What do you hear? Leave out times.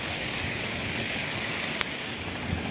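Steady rushing noise of a distant train on the line, with no distinct beats or tones.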